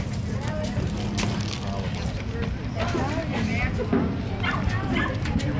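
Indistinct voices and calls from people around a baseball field, with a few short sharp knocks.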